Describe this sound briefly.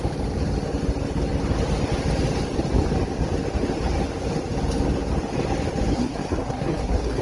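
Sailing yacht's inboard engine running steadily under way, with wind buffeting the microphone.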